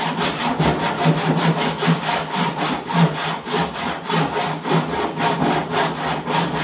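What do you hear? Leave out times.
Hand rip saw ripping a board held upright in a bench vise, in a steady back-and-forth rhythm of strokes.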